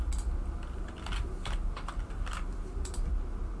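Typing on a computer keyboard: a scatter of short, irregularly spaced key clicks.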